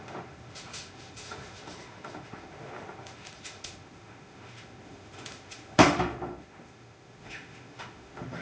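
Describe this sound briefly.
Chinese crested dogs' claws clicking and skittering on a hardwood floor as several of them scurry about.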